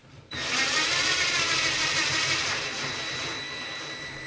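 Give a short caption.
Cordless drill/driver driving screws into a wall cover plate.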